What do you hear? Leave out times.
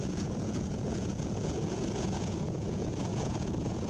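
Ocean surf breaking and washing up a sandy beach as a steady rush of water, with wind buffeting the microphone.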